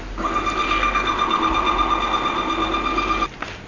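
Gprinter GP-1224T thermal barcode label printer printing a label, its feed motor running with a steady whine that starts about half a second in and stops suddenly about three and a half seconds in.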